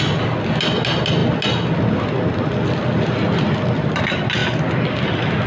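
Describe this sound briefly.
Sharp metal clicks and taps of utensils on a steel hibachi griddle, coming in quick clusters of two to four, over steady background noise.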